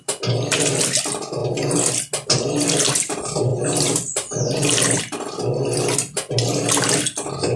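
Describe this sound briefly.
Electrolux LM08 8 kg top-load washing machine agitating a load of clothes in water.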